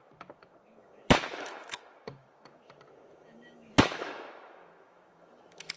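Two shotgun blasts about two and a half seconds apart, each trailing off in a long echo, with a few lighter clicks between them and near the end.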